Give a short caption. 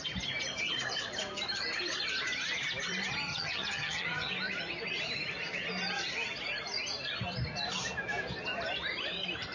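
A dense chorus of caged songbirds singing at once, with a white-rumped shama (murai batu) among them. Many overlapping warbles, trills and whistled glides run on without a break.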